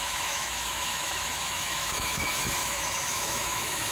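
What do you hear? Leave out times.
Belt-driven band saw running with a steady whine, its blade cutting a crooked jackfruit-wood plank; the noise grows louder and rougher several times as the wood is pushed through the blade.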